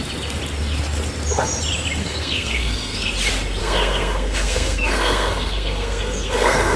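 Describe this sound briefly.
Small songbirds chirping in short, scattered calls over a steady low rumble, with a few faint knocks and rustles.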